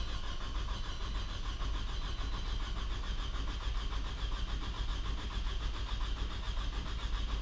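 2006 Toyota RAV4's four-cylinder engine cranking on the starter with the ignition coils disconnected, so it turns over in a fast rhythmic 'ti ti ti' without firing, and cuts off near the end. The cranking rhythm is not steady, which the mechanic takes as a sign that one cylinder, likely number 3, is losing compression.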